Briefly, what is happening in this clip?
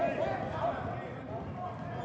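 Basketball bouncing on a gym floor during play in a game, over a steady hubbub of indistinct voices from players and spectators.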